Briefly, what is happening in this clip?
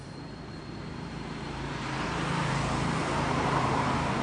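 A motor vehicle passing by.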